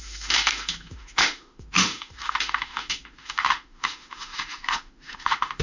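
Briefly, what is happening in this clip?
Plastic toy guns clattering and scraping as a toy pistol is picked out of a pile and handled: a run of irregular clicks, knocks and rustles.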